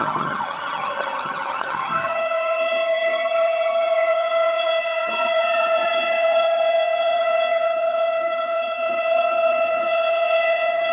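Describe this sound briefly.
Several fire truck sirens sound at once, wailing and warbling over each other.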